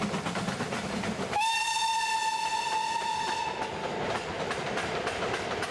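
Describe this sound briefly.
Steam locomotive hauling a goods train past, its exhaust beating quickly.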